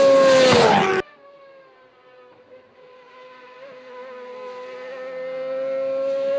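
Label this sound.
racing motorcycle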